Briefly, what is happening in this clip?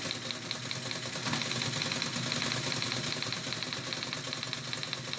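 ASR-33 Teletype printing an octal memory dump: a rapid, steady clatter of characters being struck onto the paper line after line, over the steady hum of its running motor.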